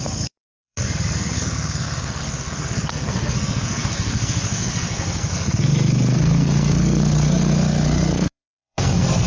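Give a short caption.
A motor engine running nearby.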